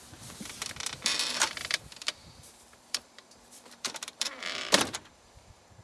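Short bursts of tearing and scraping with a few clicks as a grouse carcass is worked by hand and with a small knife, skin and tendons being pulled; the loudest burst comes about five seconds in.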